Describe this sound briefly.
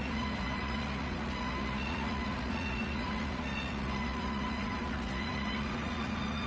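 Inside the cabin of an intercity coach bus moving at cruising speed: the engine drones steadily under a constant low hum, mixed with road and wind noise.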